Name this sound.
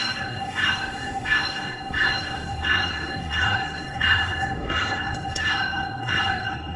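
train bell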